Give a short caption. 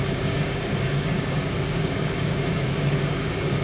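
Tower air fryer oven running with a steady hum from its fan.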